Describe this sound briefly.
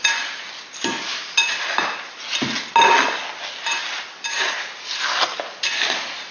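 A wooden spoon stirring a crumbly cocoa mixture with condensed milk in a glass bowl.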